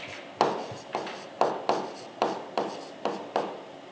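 Stylus writing on a touchscreen display: about eight short taps and scrapes, roughly two a second, as a word is handwritten.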